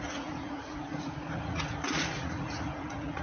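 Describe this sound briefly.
River water splashing and sloshing as a fishing magnet on a rope is worked in the river, with a few sharp knocks.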